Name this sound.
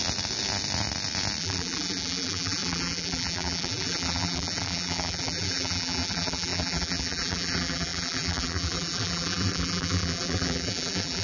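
MIG welder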